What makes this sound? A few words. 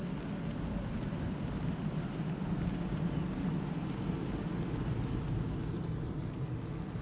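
rain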